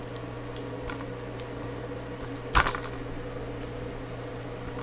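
Plastic Blu-ray case being handled: scattered light clicks and taps, with one sharper click nearly three seconds in. A faint steady hum runs underneath.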